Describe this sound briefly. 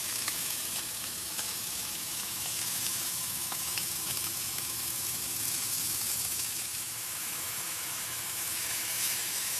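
T-bone steak frying in hot fat in a skillet: a steady sizzling hiss with a few crackles as the meat sears.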